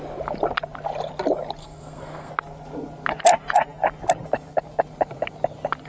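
Sharp clicks and knocks of handling against an aluminum jon boat's hull and gear, the loudest about halfway through, then a quick, even run of clicks near the end, over a steady low hum.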